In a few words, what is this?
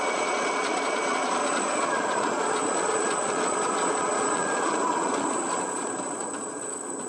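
milling machine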